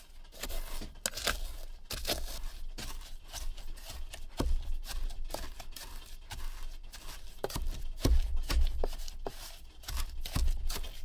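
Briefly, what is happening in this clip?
Berries being crushed with a wooden pestle in an aluminium camping pot: a long run of wet crunching and dull knocks against the pot's bottom and sides.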